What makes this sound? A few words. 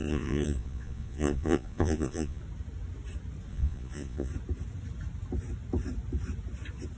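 pencil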